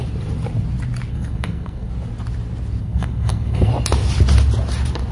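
Soft handling noises of a smartphone in its plastic protective wrap being turned over in the hands: faint scattered clicks and rustles, with one sharper click about three and a half seconds in.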